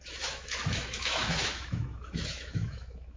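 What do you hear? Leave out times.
Thin Bible pages being leafed through and turned in quick, irregular rustles, someone searching for a passage.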